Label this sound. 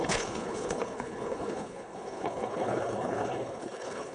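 skateboard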